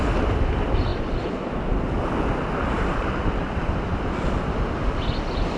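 Sea surf breaking and washing over shoreline rocks, with wind buffeting the microphone.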